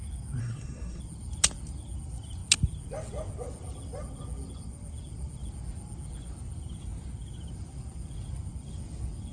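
Crickets and other night insects chirping steadily, a fast pulsing trill over a thin high whine. Two sharp clicks about a second apart, around one and a half and two and a half seconds in, stand out above it as the loudest sounds.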